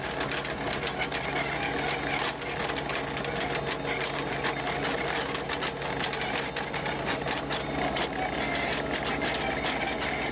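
Heavy machinery running steadily: a loud mechanical hum with several fixed tones, broken by frequent sharp ticks.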